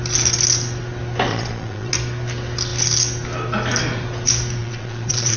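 Poker chips clicking and clattering together as they are handled at the table, in a scatter of short, sharp clicks, the sharpest about three-quarters of the way in. A steady low hum sits underneath.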